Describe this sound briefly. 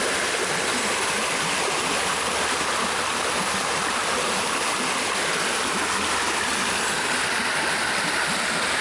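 Shallow spring-fed stream running over rocks toward a small waterfall, a steady rush of water that grows gradually louder.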